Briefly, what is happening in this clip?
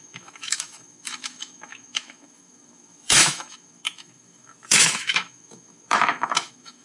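Plastic parts of a CD-ROM drive's tray being handled and pried with a small screwdriver: small clicks and scrapes.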